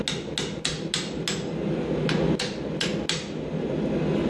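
Ball peen hammer striking a slitting chisel driven into the hot cuts of a mild steel bar clamped in a vise, to open the slits. About ten sharp, ringing metallic strikes come in two quick runs, with a short pause between them.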